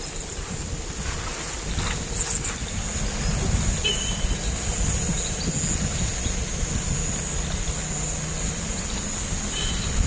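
Insect chorus, a steady high-pitched drone, over a fluctuating low rumble, with a couple of short faint chirps.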